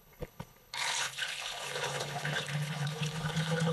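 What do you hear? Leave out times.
Thick coffee etching solution poured from a plastic measuring container into a tall black pipe.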